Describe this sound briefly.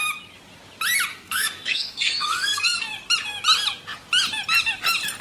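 Dog squeaky toys squeaked over and over in quick runs as two miniature schnauzers chew them.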